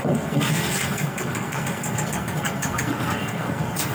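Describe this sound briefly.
Hands handling the wiring and metal terminals inside an opened rice cooker base: scattered small clicks, taps and rustles.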